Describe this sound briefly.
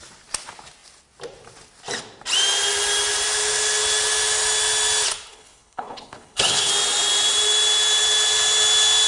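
Cordless drill-driver backing screws out of timber roof battens.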